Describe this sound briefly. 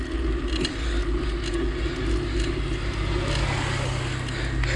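A motor vehicle's engine running steadily with a low rumble.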